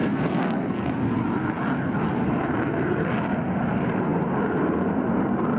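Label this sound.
jet engine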